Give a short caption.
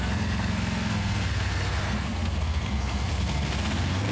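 Jeep Wrangler's engine working steadily as it crawls through deep mud.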